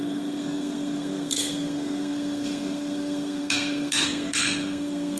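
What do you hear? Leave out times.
Blacksmith's hand hammer striking red-hot iron on a small anvil to forge an axe head.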